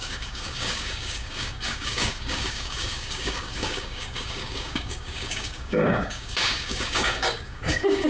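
Someone rummaging in a kitchen: faint handling at first, then a few sharp knocks and clatters from about six seconds in, with a short pitched vocal sound among a cluster of clatters near the end.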